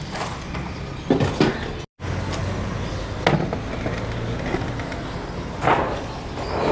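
A steady low motor hum with a few sharp knocks and clatters over it, cut to silence for a moment about two seconds in.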